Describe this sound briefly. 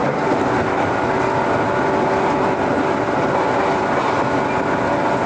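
Ainokaze Toyama Railway 413 series electric train heard from inside the carriage, running at a steady speed: a constant rumble with a steady whine of several tones and occasional faint clicks.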